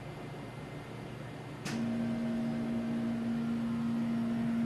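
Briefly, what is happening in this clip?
Charmilles Robofil 290 wire EDM running with a steady machine hum, its water flushing over the cut.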